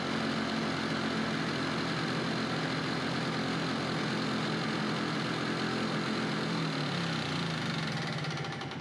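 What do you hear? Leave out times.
1970 Evinrude Skeeter snowmobile's two-stroke engine running on the stand, driving the track.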